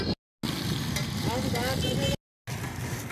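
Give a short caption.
Malpura batter deep-frying in a large wok of hot oil, sizzling with quick crackles over a steady low rumble. After a brief cut, the crackling gives way to street noise with a voice in the background.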